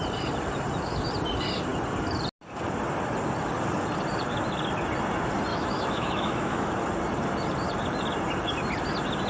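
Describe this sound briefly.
Small birds chirping, many short high calls scattered over a steady outdoor background hiss.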